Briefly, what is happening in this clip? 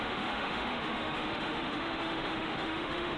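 Antique Jacobsen two-stroke reel-mower engine from the 1920s or early 1930s running steadily, its speed wavering slightly now and then.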